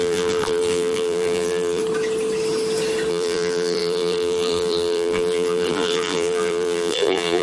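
A steady hum at one pitch throughout. About six and a half seconds in comes a short run of light knocks and clinks, from kitchen utensils being handled on the counter and baking tray.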